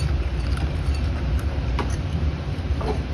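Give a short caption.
A cat eating dry kibble from a ceramic bowl: irregular small crunches and clicks as it chews, over a steady low hum.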